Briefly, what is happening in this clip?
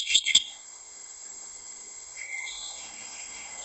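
Orange-headed thrush giving harsh, rasping calls.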